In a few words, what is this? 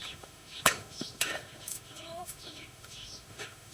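knife chopping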